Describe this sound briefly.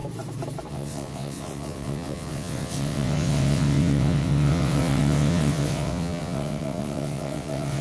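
Motorstar Explorer Z200's air-cooled single-cylinder engine running, with a knock that points to a worn connecting rod.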